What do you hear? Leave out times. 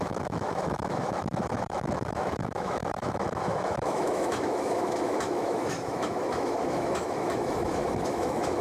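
A train hauled by NZR Ab-class steam locomotive Ab608 running on the track: a steady rumble with clicks from the wheels.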